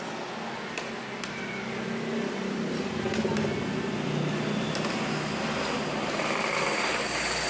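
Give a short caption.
Steady mechanical hum and roadside street noise.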